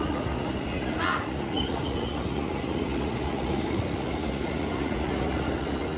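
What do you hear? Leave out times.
KAI Commuter 205-series electric commuter train running along the track, wheels rumbling over the rails with brief high squeals.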